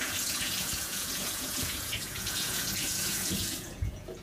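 Kitchen faucet running water into a stainless steel sink as raw meat is rinsed under it. The water stops about three and a half seconds in, followed by a couple of soft knocks.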